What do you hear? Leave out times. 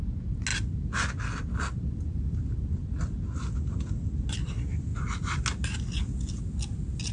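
A utensil scraping and clicking against a small metal pot while stirring food on a Trangia alcohol stove. The strokes come in irregular flurries, over a steady low rumble.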